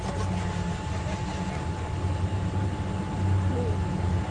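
Steady low machine hum with a faint, thin steady tone above it, and a few soft knife cuts through squid on a plastic cutting board.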